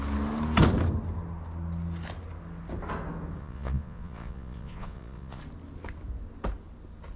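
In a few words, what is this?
footsteps and thuds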